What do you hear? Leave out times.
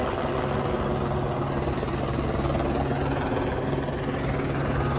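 Helicopter hovering overhead: a loud, steady drone that holds one pitch throughout.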